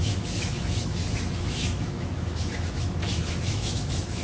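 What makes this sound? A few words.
hands rubbing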